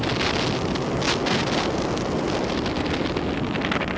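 Strong wind rushing over a rider-worn camera microphone, with the steady rumble of a roller coaster train speeding up a steep hill.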